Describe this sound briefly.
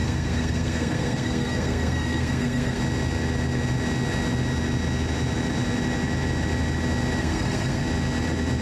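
Cabin noise of a Boeing 717 climbing after takeoff: its rear-mounted Rolls-Royce BR715 turbofans run steadily at climb power, heard from inside the cabin as a constant rush over a low hum, with a thin high whine.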